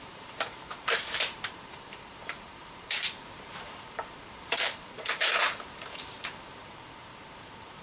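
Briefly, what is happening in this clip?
Umarex Legends Cowboy CO2 lever-action rifle firing shot after shot through a chronograph: about ten sharp shots, irregularly spaced, with quieter clicks between them from working the action.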